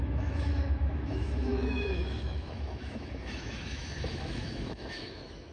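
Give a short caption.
Norfolk Southern freight train passing close by.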